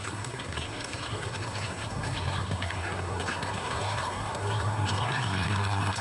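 Engine flush additive pouring from a can through a plastic funnel into the engine's oil filler, a trickling glug that grows louder as the pour goes on.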